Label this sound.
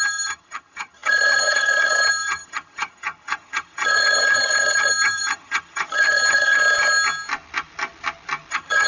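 telephone bell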